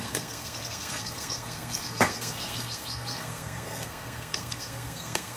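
Small birds chirping: a quick run of short, high notes over the first half, with a single sharp tap about two seconds in.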